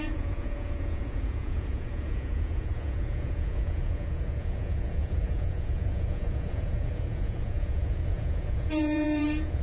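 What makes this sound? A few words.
train horn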